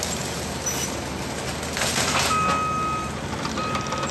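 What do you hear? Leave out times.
A New Holland compact track loader's diesel engine running hard while its IronCraft disc mulcher grinds through brush and small trees, with a clattering of wood being shredded.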